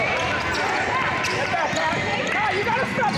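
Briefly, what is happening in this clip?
A basketball bouncing on a hardwood gym floor among the shouts and chatter of players and spectators, all echoing in a large hall.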